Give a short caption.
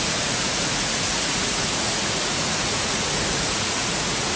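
A large waterfall falling into its plunge pool close by: a loud, steady rush of water that holds level throughout.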